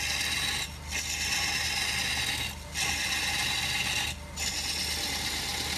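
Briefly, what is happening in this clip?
Turning tool cutting a log spinning on a wood lathe.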